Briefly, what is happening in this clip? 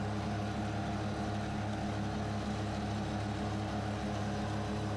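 New Holland front-deck riding mower running steadily while mowing: an even, loud engine drone with the cutting deck engaged.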